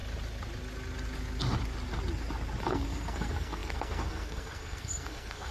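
Car driving along a road: a steady low rumble of engine and tyres, with scattered knocks and rattles, the sharpest about three seconds in.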